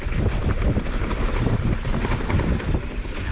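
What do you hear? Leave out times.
Wind rushing over the microphone of a fast downhill mountain bike run, mixed with the Santa Cruz Megatower's tyres rolling on a dirt trail and frequent short clattering knocks from the bike over bumps.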